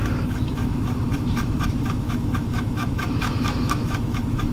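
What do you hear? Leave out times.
Wooden cotton-swab stick scraping and dusting corrosion off the metal rangefinder mechanism of a Canon Canonet camera.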